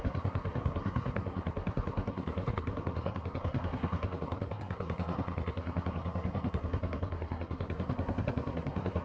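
Fishing boat's engine running at a steady, rapid chug, loud and evenly pulsing, with the boat under way.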